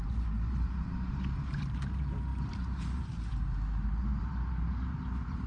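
A steady low rumble of wind on the microphone, with a few faint splashes as hands grope through shallow muddy water.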